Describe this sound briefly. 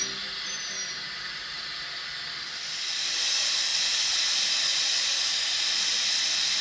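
Small saddle-tank steam locomotive blowing steam from its open cylinder drain cocks.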